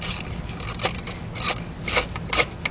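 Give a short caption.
Socket ratchet on a swivel extension clicking in short bursts as it is swung back and forth to work a bolt loose.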